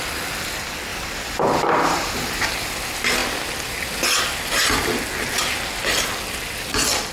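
A steel spoon stirring and scraping thick grated-carrot halwa around a pan, mixing dry fruits into it, over a soft steady sizzle. From about one and a half seconds in come irregular scraping strokes roughly every half second to a second.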